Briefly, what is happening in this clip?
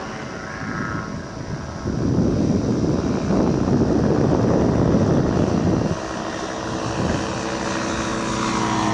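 Challenger II ultralight's engine and propeller running.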